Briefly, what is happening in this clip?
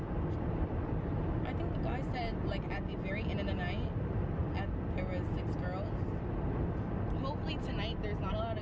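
A woman talking inside a car's cabin while it drives, over a steady low rumble of road and engine noise.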